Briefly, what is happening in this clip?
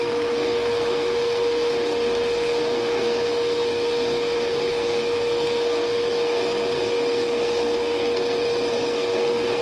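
Intorex CI 1500 hydraulic copy lathe running with a wooden baseball bat spinning in it: a loud steady machine hum with one constant tone, and a hiss above it whose higher part changes a few times.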